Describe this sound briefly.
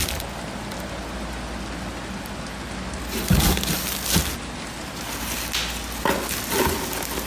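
Plastic bubble wrap and packaging crinkling and rustling in bursts as wrapped items are handled in a cardboard box, with a few sharp taps and knocks.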